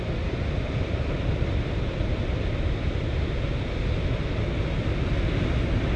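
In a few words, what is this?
ocean surf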